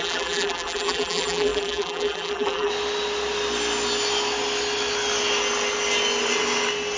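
Table saw running steadily while a board clamped to a jointer sled is fed through the blade, ripping a straight edge along the board; the motor's steady hum stops abruptly near the end.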